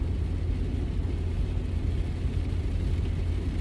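Steady low rumble of road and engine noise inside a moving car's cabin, driving on a rain-wet road.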